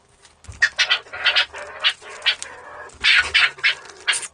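A dog barking at the mailman: a run of about ten short, sharp barks in quick groups, loudest about three seconds in.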